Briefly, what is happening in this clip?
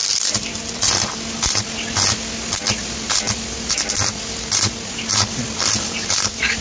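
Stick arc welding on rusted sheet steel: a string of short crackling, hissing bursts of uneven length as the electrode arc is struck and broken again and again, over a steady low hum.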